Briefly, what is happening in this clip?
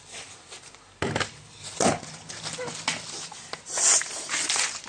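A few sharp knocks of a plastic bottle hitting hard ground.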